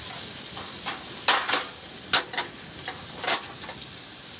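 An ice-fishing spinning reel being cranked while playing a fish, giving a few sharp, irregular clicks and ticks over a steady hiss.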